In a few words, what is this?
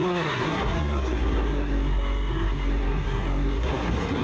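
snowmobile engine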